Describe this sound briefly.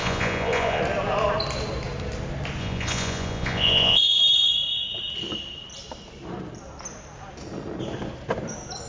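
Basketball game play: a ball bouncing on a hardwood court amid players' and spectators' shouts.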